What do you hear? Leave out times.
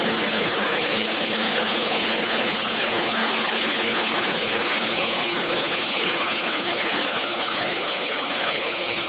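Electric corn husking machine running, its rollers stripping the husks off ears of corn with a steady, dense mechanical clatter over a faint motor hum.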